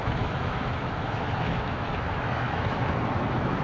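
Steady outdoor ambience, an even hiss with no distinct events, from wind and road traffic around a parking lot.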